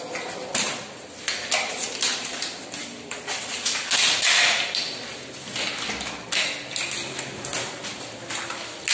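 Rustling and crinkling of clothing and foil-wrapped packages being pulled out from under tight elastic shapewear. It comes as a run of short scraping bursts, loudest about halfway through and again near the end.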